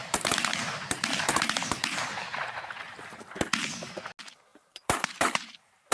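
Volley of shotgun fire from several waterfowl hunters shooting at once, many shots overlapping in quick succession with echo between them. This gives way to a handful of separate shots with near silence in between.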